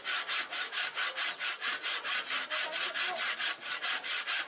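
Hand saw cutting through wood in quick, even back-and-forth strokes, about five a second.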